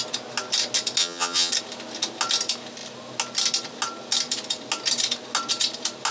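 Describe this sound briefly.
A wrench turning the nut on the ball-joint stud of a BMW E46 front control arm, making quick runs of metal clicks.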